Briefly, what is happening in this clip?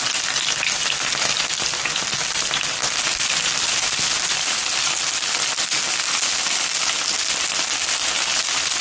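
Korean chive pancake (buchujeon) with mussels and squid frying in hot oil in a pan.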